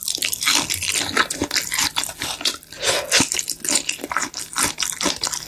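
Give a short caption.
Close-miked chewing and crunching of pizza, with wet mouth sounds, in runs of crackly bites broken by short pauses.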